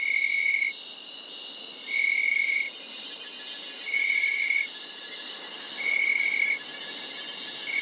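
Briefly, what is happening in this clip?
Insects trilling: a steady high chorus.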